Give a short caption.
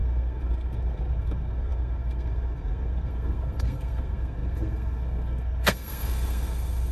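Semi-truck engine idling steadily, heard from inside the cab.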